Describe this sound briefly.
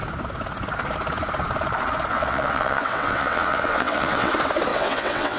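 Miniature-gauge tender steam locomotive approaching and passing close by.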